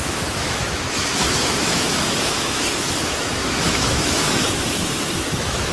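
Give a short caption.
Small lake waves breaking and washing up a pebble beach, a steady rush of surf.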